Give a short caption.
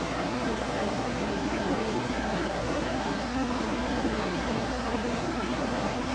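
Steady, even hiss with a low hum, the room noise of a fan or air-conditioner kind, unchanging throughout.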